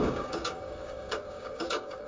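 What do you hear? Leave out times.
Tram running along the street, heard inside the driver's cab.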